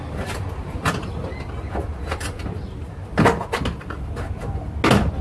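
Metal seat and seat-belt fittings being worked by hand: scattered clicks and knocks, a louder one about three and a half seconds in and the loudest, sharp knock about five seconds in.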